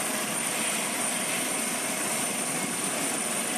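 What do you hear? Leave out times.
US Coast Guard MH-65 Dolphin helicopter's twin turboshaft engines and rotors running on the ground while it taxis, a steady loud rotor and engine noise with a steady high whine over it.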